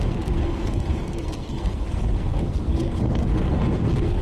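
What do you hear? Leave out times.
Wind noise on a chest-mounted action camera's microphone over the rolling noise of a mountain bike's tyres on a dirt and gravel trail.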